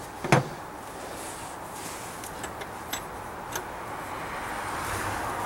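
Two sharp metallic clicks as the steel fuel injection line is fitted back onto the delivery valve holder of a Bosch P-7100 injection pump, then a few faint ticks of a wrench on the line nut. Under it is a steady rushing hiss that grows slowly louder toward the end.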